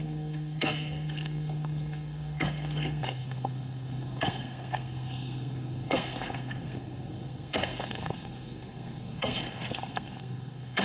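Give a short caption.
A long-handled digging tool striking hard, rocky clay soil.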